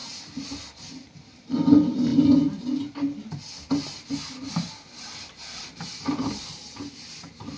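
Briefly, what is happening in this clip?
Thin wooden rolling pins rolling out flatbread dough on a flour-dusted cloth.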